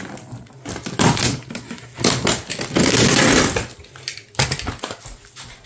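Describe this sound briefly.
Clear plastic stretch wrap on a parcel being slit with a utility knife and torn and peeled away, crinkling and rustling.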